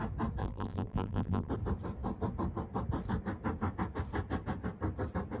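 Steam locomotive working a train, its exhaust chuffing in a rapid, even rhythm.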